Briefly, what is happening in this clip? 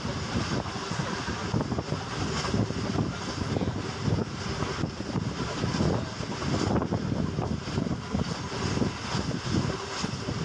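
Running noise of a passenger train at speed, heard from inside a carriage by the window: wheels rumbling and knocking on the rails, with wind rushing past the microphone.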